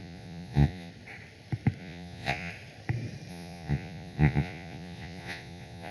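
Scattered sharp clicks and light taps from a computer mouse being used to scroll, roughly one a second and some in quick pairs, over a faint low hum.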